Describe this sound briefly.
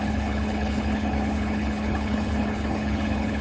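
Beko front-loading washing machine running, its drum turning at a steady speed with a constant motor hum and one steady tone.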